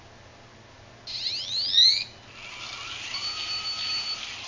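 FEZ Mini robot's buzzer sounding a quick run of rising beeps lasting about a second, then its small gear motors whirring steadily as the robot drives and spins.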